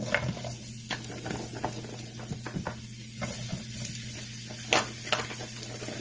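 Green beans and sliced onion sizzling as they go into hot grapeseed oil in a nonstick skillet and are tossed by hand, with scattered crackles and pops, the loudest about four and a half seconds in.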